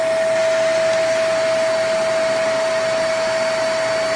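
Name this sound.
vacuum cleaner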